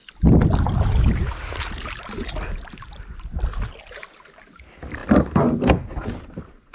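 Kayak paddle splashing through the water in a few strokes, loudest just after the start and again around five to six seconds in, with water sloshing against the plastic hull between strokes.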